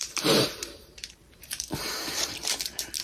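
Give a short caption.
Plastic candy-bar wrapper crinkling and being torn open: a run of short crackles and rips.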